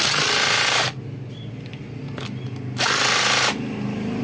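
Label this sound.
impact driver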